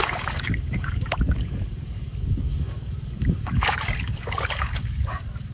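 Hands splashing and squelching in shallow muddy water while grabbing a fish, in irregular bursts near the start and again about three and a half seconds in, over a steady low rumble.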